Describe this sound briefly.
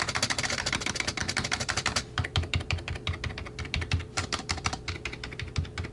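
Typing on a Razer Ornata V3 X, a low-profile membrane keyboard with rubber-dome switches.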